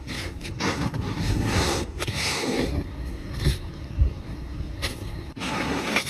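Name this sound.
marker pen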